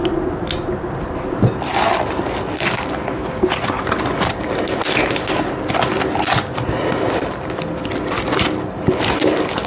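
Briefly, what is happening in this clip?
Thick pink glue-and-activator slime being squeezed and stretched by hand, with squishing and sharp pops and clicks of trapped air bubbles bursting.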